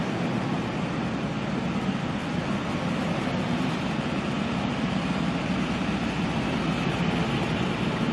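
Steady mechanical drone with a hiss over it, heard inside a standing 12-series passenger coach.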